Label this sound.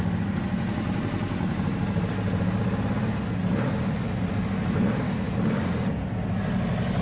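car engine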